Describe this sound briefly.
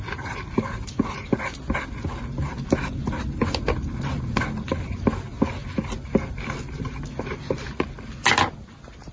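Irregular clicks and taps of long metal kebab skewers knocking against a blue enamel bowl as raw potatoes are pushed onto them with a small knife.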